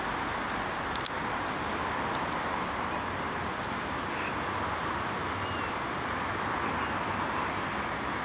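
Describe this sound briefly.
Steady hum of distant city traffic.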